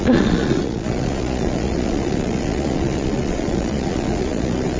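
Steady rush of a small river's flowing water, with a constant high-pitched whine over it.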